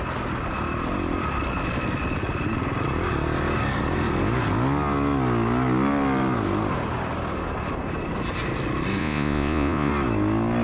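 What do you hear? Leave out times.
KTM 350 XC-F motocross bike's single-cylinder four-stroke engine under hard riding, its pitch climbing and dropping repeatedly as the throttle is opened and rolled off, heard from a helmet-mounted camera over a steady rush of noise.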